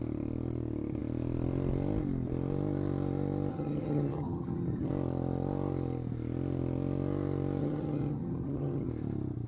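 Kayo pit bike's single-cylinder four-stroke engine running under way, its revs rising and falling several times as the throttle is worked. It is loud, through an exhaust that the rider takes for a straight-through muffler.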